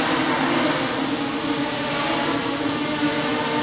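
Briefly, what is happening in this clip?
Small quadrotor drones hovering.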